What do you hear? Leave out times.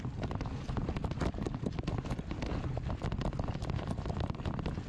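Mountain bike rolling over a rooty dirt singletrack, heard from a camera riding on the bike or rider: a steady rumble of wind and tyre noise with many small knocks and rattles as the bike goes over roots.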